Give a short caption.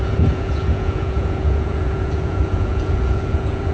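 Cabin sound of a stationary VDL Citea SLF 120 Electric bus: a steady electric hum and a higher whine over a low rumble, with two dull thumps.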